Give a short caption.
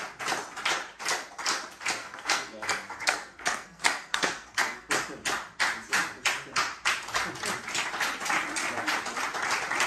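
Audience applauding.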